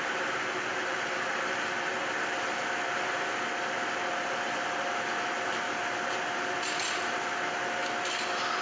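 Steady hum of factory machinery with a steady tone in it, broken by two brief knocks about seven and eight and a half seconds in. The tone stops just before the end.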